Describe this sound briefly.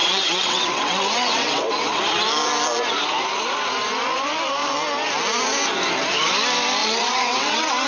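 A pack of 1:5-scale petrol RC off-road trucks racing: several small two-stroke engines revving up and down over one another, their pitch constantly rising and falling.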